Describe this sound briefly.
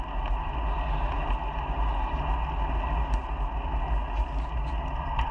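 Steady wind and road noise picked up by a bike-mounted GoPro while riding, heaviest in a low rumble of wind buffeting the microphone. A few sharp clicks or rattles cut through it here and there.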